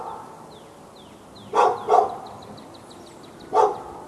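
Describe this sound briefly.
A dog barking over and over.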